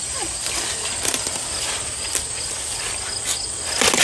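Shears snipping through a Russian Mammoth sunflower stalk about three and a half seconds in: a few sharp clicks and a crackle of stalk and leaves. Right after it, a woman's short, high exclamation.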